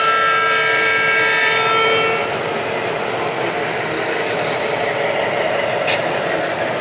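Sound-equipped O scale model locomotive blowing a multi-tone horn, one long blast of about three seconds that cuts off, over the steady running sound of the train on the layout.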